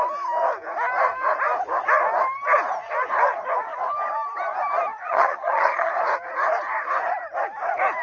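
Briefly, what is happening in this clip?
A pack of harnessed sled dogs barking, yipping and howling all at once in a continuous, overlapping din, with a drawn-out howl now and then: the excited clamour of a sled team hitched to the line and waiting to run.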